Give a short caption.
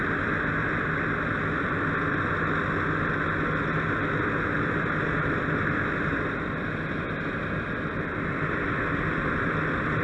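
Fire engine's diesel engine running steadily close by, at pumping speed.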